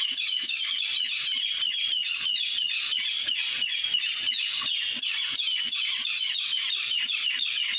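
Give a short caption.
Barred rail (tikling) calling: a loud, continuous run of rapid, harsh repeated notes, played as a call recording used to lure the bird into a trap.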